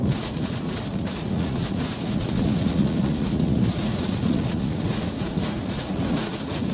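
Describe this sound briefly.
Heavy wind-driven rain and hail hitting a vehicle's windshield and body in the rear-flank downdraft of a tornadic thunderstorm, with many sharp pelting impacts over a steady downpour. Gusting wind buffets the vehicle, swelling and easing over the roar.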